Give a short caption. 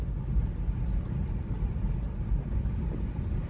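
Steady low rumble of road noise from a car cruising at highway speed, heard from inside the cabin.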